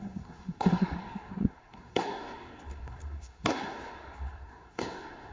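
Tennis ball struck back and forth in a baseline rally: four sharp racket hits about a second and a half apart, each ringing briefly in an indoor tennis hall.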